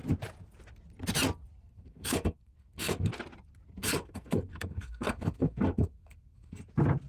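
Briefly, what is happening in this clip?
Hand work on a wooden face frame: a string of sharp clicks and knocks as a bar clamp is set and the wooden pieces and loose screws are handled.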